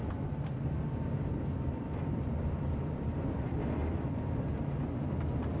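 Twin 1,200hp MAN V8 diesel engines of a Princess F65 motor yacht under full throttle, pulling up towards about 2,200 RPM, heard inside the enclosed lower helm as a steady low drone. A faint high whine climbs slowly throughout.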